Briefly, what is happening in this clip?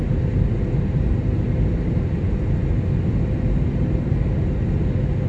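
Steady rumble of a jet airliner's cabin in flight on approach, engine and airflow noise heard from inside, with a faint steady hum running through it.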